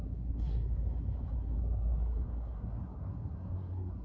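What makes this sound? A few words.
rumble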